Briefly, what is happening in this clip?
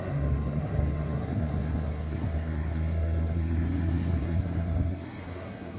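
A route bus's engine running as the bus pulls away.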